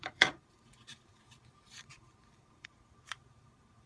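Light handling of a plastic mold and plastic sculpting knife while trimming soft modeling dough: one sharp click about half a second in, then a few faint scattered clicks and taps.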